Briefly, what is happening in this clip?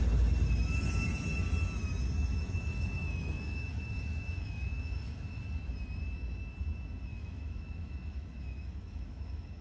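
Freight train's cars rolling past at close range with a heavy low rumble of wheels on rail.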